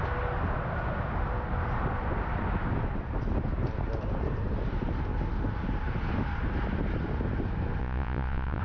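Steady low rumble of a vehicle running, with a few faint clicks about three and a half seconds in.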